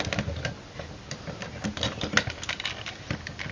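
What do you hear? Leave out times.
Irregular light clicks and clatter of a Binaltech Tracks transforming figure, part die-cast metal and part plastic, as it is handled and its parts and feet knock on a wooden tabletop.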